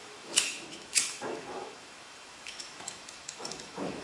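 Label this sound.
hand tools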